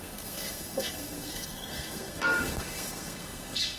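A metal cooking pan clinks once about two and a half seconds in, a short ringing knock; otherwise only a faint, steady background noise.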